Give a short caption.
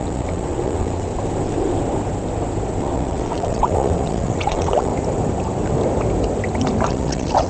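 Shallow creek water running steadily.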